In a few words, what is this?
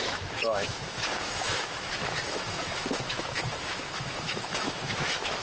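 buzzer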